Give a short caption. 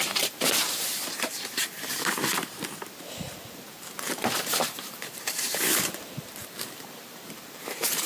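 Intermittent rustling and crinkling of paper collages handled close to the microphone, with scattered light clicks and taps between quiet gaps.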